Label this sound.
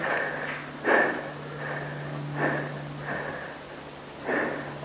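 breathing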